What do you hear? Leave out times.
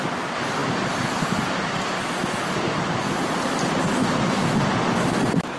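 A steady rumbling rush of vehicle noise that slowly grows louder.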